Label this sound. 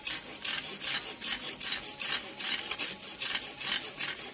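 wood rasp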